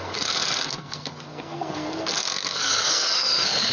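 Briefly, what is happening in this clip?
Air hissing at a car's front tire.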